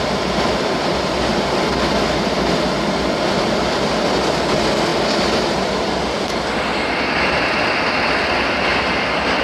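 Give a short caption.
Screw continuous carbonization furnace plant running: a steady, loud machine rumble and hiss.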